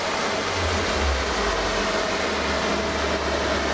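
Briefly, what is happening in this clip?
Stage 3-tuned Audi S4 B8 supercharged 3.0 TFSI V6 at full throttle on a chassis dynamometer.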